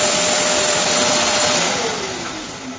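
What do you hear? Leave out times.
Toughmaster 1000-watt wet and dry cyclonic vacuum running steadily, a rush of air with a steady whine.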